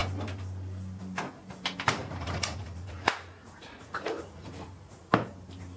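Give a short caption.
Short lengths of wooden board, cut from reclaimed bed slats, knocking and clacking against each other and the wooden bench as they are handled and stacked: a dozen or so irregular sharp knocks over a low steady hum.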